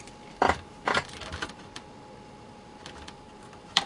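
A handful of light clicks and taps from a small hand tool and fingers working the latch of a board-to-cable connector on a circuit board, with one sharper click near the end.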